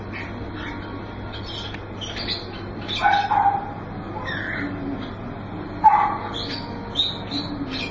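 Small caged birds chirping in quick, high, short notes, with a dog giving two louder yips, about a third of the way in and again past the middle.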